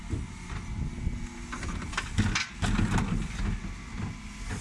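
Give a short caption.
Dennis Elite 6 bin lorry's diesel engine running.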